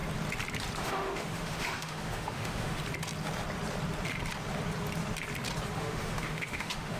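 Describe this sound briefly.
Two wooden spatulas scraping and knocking against a large pan in irregular strokes as sauce-coated fried chicken is tossed, over a steady low hum.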